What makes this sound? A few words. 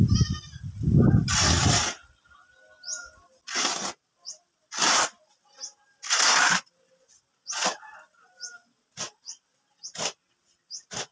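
goat, shovel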